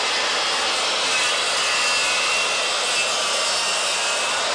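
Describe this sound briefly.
Corded circular saw cutting through wood slab siding.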